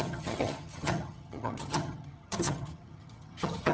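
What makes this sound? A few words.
knife chopping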